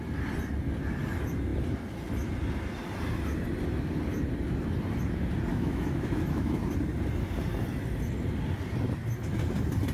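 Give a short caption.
Double-stack container freight train rolling past at close range: a steady loud rumble of steel wheels on rail and well cars, with scattered clicks from the wheels.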